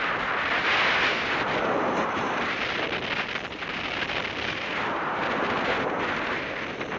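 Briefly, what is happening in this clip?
Ski edges scraping and hissing over hard, wind-crusted snow on a downhill run, mixed with wind rushing across the camera microphone.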